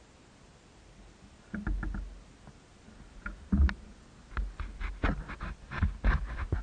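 Near quiet for about two seconds, then a run of irregular close knocks and clicks with soft thuds, uneven in spacing and loudness.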